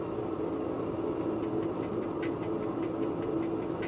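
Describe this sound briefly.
Steady hum of a household appliance running.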